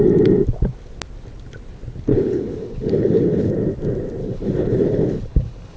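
Muffled underwater water noise heard through a camera housing, coming in several rushing stretches as the diver moves, with one sharp click a little over half a second in.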